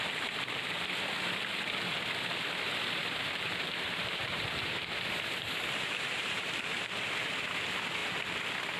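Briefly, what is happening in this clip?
Muktagiri waterfall in full flow after heavy rain, its water pouring down the rock face onto boulders: a loud, steady rush of falling water.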